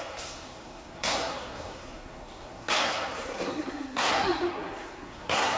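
Kicks and hand strikes landing on a karateka's gi-covered body in Sanchin kitae body conditioning: five sharp smacks about one and a half seconds apart, each ringing briefly in the hall.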